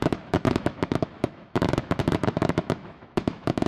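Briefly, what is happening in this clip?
Fireworks barrage: a dense, rapid stream of bangs and crackling.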